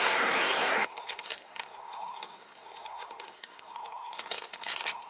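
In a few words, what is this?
torch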